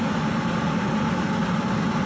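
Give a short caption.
Tractor-drawn airblast orchard sprayer running while spraying: its large axial fan blows a steady rush of air and mist together with the tractor's engine noise.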